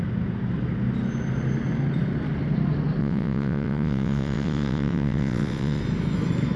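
Motor vehicle engine running steadily with road noise, getting slightly louder; a thin high whine comes and goes above it from about a second in.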